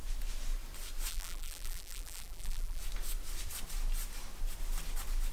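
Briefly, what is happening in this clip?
Shaving brush lathering a bald scalp with shaving cream: a steady bristly rubbing with quick fine crackles of the lather.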